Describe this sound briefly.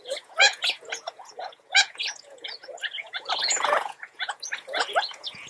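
Gambel's quail giving soft, scattered chirps and short clicking notes, faint and irregular throughout.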